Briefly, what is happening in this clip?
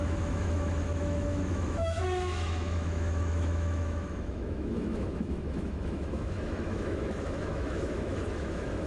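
SNCF BB 67400 diesel locomotive heard from inside its driving cab, with the engine running and continuous wheel-and-rail rumble at speed.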